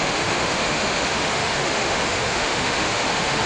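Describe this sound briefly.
Steady, even rushing noise of a large indoor badminton hall, with faint voices underneath and a couple of faint knocks.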